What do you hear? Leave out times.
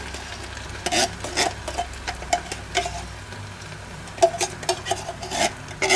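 Baked beans being stirred in a small stainless-steel saucepan with a wooden spoon.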